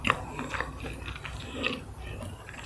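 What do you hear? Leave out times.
Close-miked chewing and crunching of fried rice vermicelli with crisp bean sprouts, with many small wet clicks and crunches.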